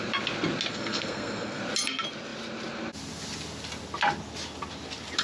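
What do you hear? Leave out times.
Scattered light metallic clicks and clinks of a hand tool working on a Land Cruiser's front hub while the ABS sensor is being unbolted, over a steady background hum.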